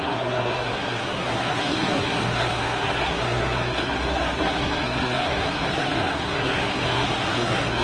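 Small motorcycle engine running steadily at speed as it paces a track sprint, a constant drone over an even rush of noise.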